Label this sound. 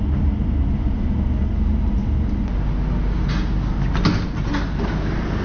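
subway train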